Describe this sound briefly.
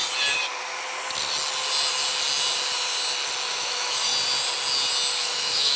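Angle grinder running steadily, its disc grinding the tip of a hardened car leaf-spring steel bar in repeated passes. The harsh grinding rasp breaks off briefly several times as the disc is lifted, while the motor's whine carries on.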